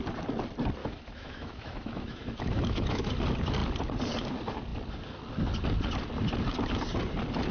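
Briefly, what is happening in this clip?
Mountain bike descending fast on steep, dry, rough singletrack: a continuous clatter of tyres over dirt, rocks and roots, with a steady low rumble and irregular knocks from the bike rattling over the bumps.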